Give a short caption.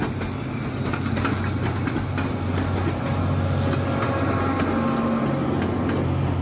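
Abu Qir passenger train's coaches rolling past on the rails, wheels clicking over the rail joints.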